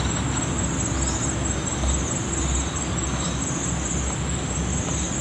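Steady high-pitched chorus of insects trilling, with a couple of faint knocks as metal fan motor parts are fitted together.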